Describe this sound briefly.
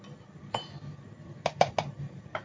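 A drinking glass and kitchenware being handled: scattered light clinks and taps, about seven in all.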